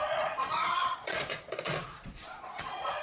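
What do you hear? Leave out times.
Chickens clucking.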